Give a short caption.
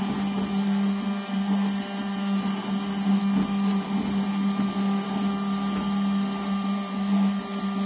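ShopBot Desktop CNC spindle running at a steady pitch while its bit cuts grooves into a wooden board.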